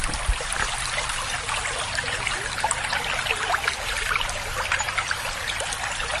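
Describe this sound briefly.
Small rocky stream rushing and splashing over stones and a low cascade, a steady even rush of water.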